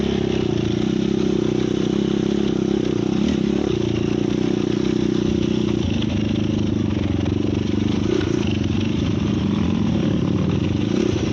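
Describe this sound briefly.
Yamaha YFZ450 sport quad's single-cylinder four-stroke engine running while being ridden, its note rising and falling with the throttle.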